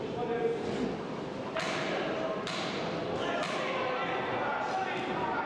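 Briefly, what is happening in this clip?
Voices calling out from around a boxing ring.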